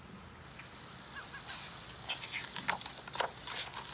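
Soft rustles and taps of a picture book's pages being turned, under a faint, high, steady trill that starts about half a second in.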